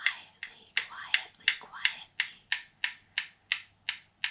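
Two wooden rhythm sticks tapped together quietly in a steady beat, about three light clicks a second.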